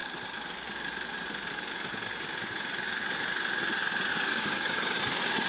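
Miniature live-steam locomotive hauling ride-on passenger cars along a narrow-gauge track, getting steadily louder as it approaches, with a clatter of running gear and wheels. A steady high-pitched squeal sits over the clatter.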